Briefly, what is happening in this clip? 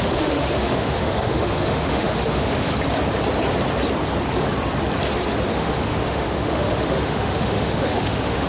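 Steady rush of moving water: the wash of a passing container ship's bow wave and wake on the river.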